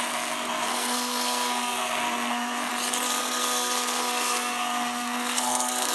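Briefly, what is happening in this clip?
A Philips ProMix 550 W hand blender runs steadily in a steel pot of milk cream, churning it to separate the butter.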